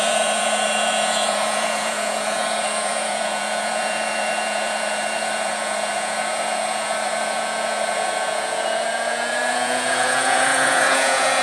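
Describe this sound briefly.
Small electric air pump (SG668A two-way inflator/deflator) running steadily in deflate mode, sucking the air out of an inflatable pool through its valve.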